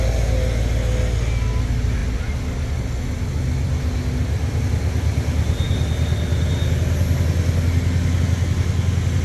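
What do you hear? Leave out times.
A passenger train of stainless-steel coaches rolling along beside the platform.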